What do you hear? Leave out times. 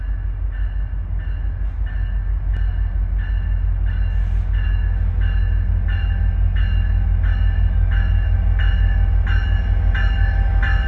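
GO Transit MP40PH-3C diesel locomotive pulling into the station, its deep engine rumble growing louder as it comes alongside.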